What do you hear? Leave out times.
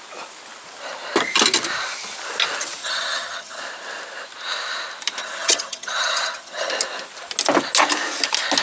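Fishing rods, reels and tackle clattering against each other and the boat's deck as they are handled and laid down.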